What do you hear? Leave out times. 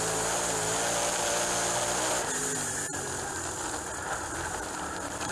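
Dirt-track race car engine heard from inside the cockpit at speed.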